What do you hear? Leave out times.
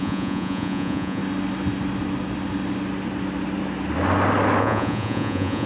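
Honda 3.5-litre V6 engine working in low speed as the all-wheel-drive vehicle crawls up a steep rocky hill, its revs rising and falling repeatedly.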